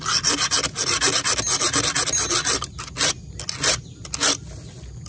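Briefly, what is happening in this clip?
A file rasping across the cutting teeth of a chainsaw chain as it is sharpened by hand: two runs of quick back-and-forth strokes.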